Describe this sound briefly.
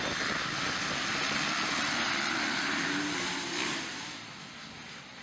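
Several motocross dirt bikes racing on a dirt track, their engines revving hard and changing pitch as riders accelerate and shift, swelling louder as the bikes pass close.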